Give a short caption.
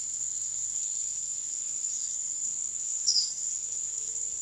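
A steady, high-pitched insect drone, like crickets or cicadas, with a few faint bird chirps.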